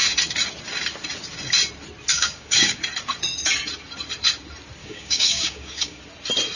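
Drilled galvanized steel flat strips clinking and clattering against one another as they are picked up off a pile and gathered into a bundle by hand, in irregular sharp metallic clinks.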